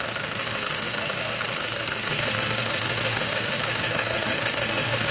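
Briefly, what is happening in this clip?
A 2009 Toyota Innova's four-cylinder turbodiesel idling steadily while it runs on a purge cleaner drawn from a bottle into the supply pump, to clean the injectors.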